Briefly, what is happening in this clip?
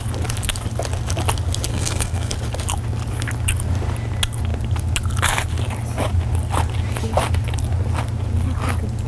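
Loud crunchy chewing of a crisp snack.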